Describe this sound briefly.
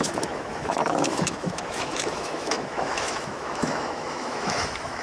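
Water slapping and splashing against a small boat's hull, with scattered knocks and rattles from handling on deck.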